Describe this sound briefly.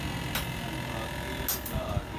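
Bench grinder's abrasive wheel grinding a steel knife blade: a loud, steady, high-pitched rasp.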